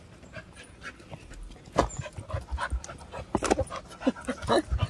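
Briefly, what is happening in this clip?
Cocker spaniel panting, faint, mixed with scattered short crackles and taps of footsteps on bark chippings.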